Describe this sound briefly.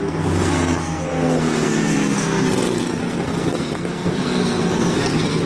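Several Porsche 911 race cars' flat-six engines passing one after another at racing speed, the engine notes repeatedly climbing and dropping as the cars rev and change gear.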